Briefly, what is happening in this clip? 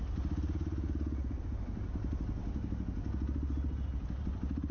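Motorcycle engine running while riding through city traffic, heard from on the bike, with a loud, steady low rumble of engine and road noise.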